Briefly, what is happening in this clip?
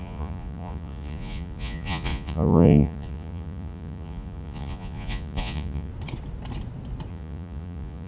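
Mason jar lid parts clicking and scraping as a fermentation lid and metal screw band are fitted onto a glass jar and hand-tightened.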